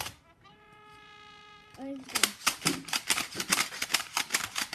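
Rapid plastic clicking from a toy Nerf crossbow-style blaster being worked by hand, about five clicks a second over the second half, after a steady held tone a second or so in.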